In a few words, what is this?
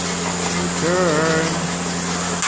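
thermoforming machine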